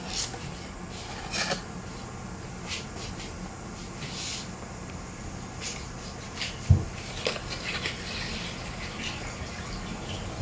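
Paper instruction card handled and flexed in the hand, giving scattered light crackles and rustles, with a single knock about six and a half seconds in.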